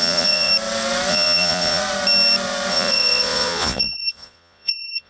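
Motors and propellers of a ZMR 250 mini quadcopter whining in flight, the pitch wavering, then spinning down steeply about three and a half seconds in as it lands. A short high beep repeats about once a second throughout and rings out clearly once the motors have stopped.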